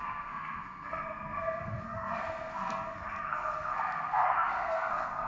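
A pack of deer hounds baying on a running trail, several voices overlapping in a continuous chorus of drawn-out cries.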